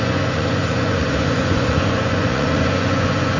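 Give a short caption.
The Mud Cat MC 275D dredge's 300 hp diesel engine running steadily at a constant pitch, with no revving, as the dredge moves itself across the water.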